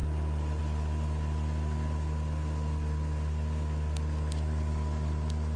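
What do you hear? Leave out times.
An engine running steadily at a constant speed.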